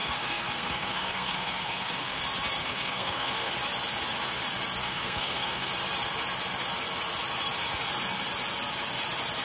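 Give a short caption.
Homemade band sawmill's blade running through an old coconut-wood log: a steady, hissing sawing noise.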